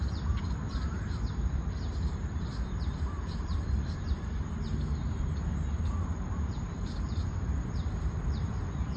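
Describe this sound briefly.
Outdoor dawn ambience: scattered bird calls and chirps, with a couple of clear falling calls, over a steady low rumble and a thin, constant high-pitched drone with faint ticking.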